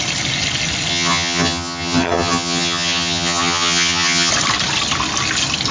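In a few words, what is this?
tap water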